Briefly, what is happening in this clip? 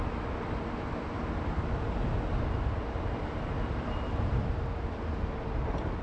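Wind rushing over the microphone of a moving bicycle, with tyre and road noise beneath it, as a steady, heavy rumble.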